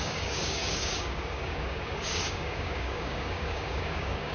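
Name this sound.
spray gun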